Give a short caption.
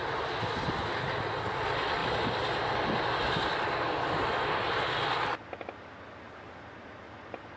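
Armoured tracked vehicle running hard, a steady loud engine-and-running-gear din.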